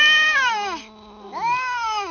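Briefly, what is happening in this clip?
Two domestic cats caterwauling at each other in a standoff: long, drawn-out howls that waver up and down in pitch.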